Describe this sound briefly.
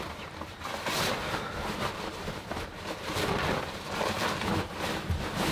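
Rustling and irregular knocks of boots, clothing and camping gear being handled and packed up.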